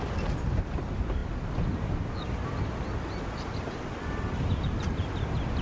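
Mediterranean surf breaking and washing onto a sandy beach, a steady rush with a low rumble from wind on the microphone. A few short bird calls sound faintly over it in the middle.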